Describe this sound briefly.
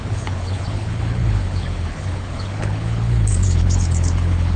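Hummingbirds hovering.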